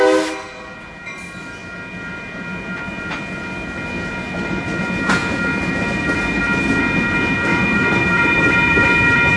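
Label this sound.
freight train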